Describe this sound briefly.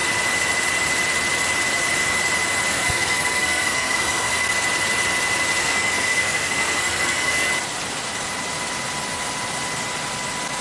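SH-60 Seahawk helicopter heard from inside its open-door cabin in flight: a loud, steady rush of rotor and turbine noise with a steady high whine through it. The level shifts suddenly a couple of times, but no gunfire is heard.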